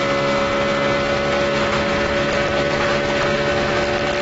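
Formula Renault 3.5 single-seater's engine at high, steady revs down a straight, its pitch creeping slowly upward, with a steady hiss under it.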